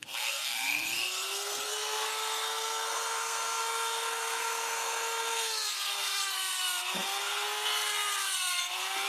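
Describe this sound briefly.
Dremel rotary tool with a cut-off wheel spinning up to speed and cutting a slot into a metal bracket.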